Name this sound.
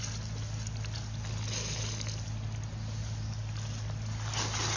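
dry leaves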